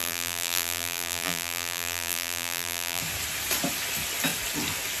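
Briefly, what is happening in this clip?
Meat sizzling on a tabletop electric grill plate, a steady even hiss, with a few light clicks of chopsticks and utensils.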